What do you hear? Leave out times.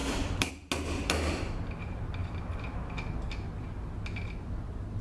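Slide hammer knocking to pull the front oil pump out of an RE7R01A 7-speed automatic transmission case.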